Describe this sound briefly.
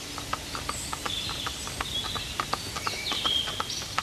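Birds chirping and singing, with many short high chirps and quick gliding notes over a soft background hiss and scattered faint clicks.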